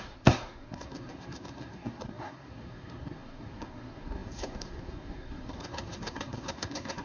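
Cleaver striking a plastic cutting board: two loud whacks about half a second apart, then runs of fast, even chopping strokes through garlic and then green onions.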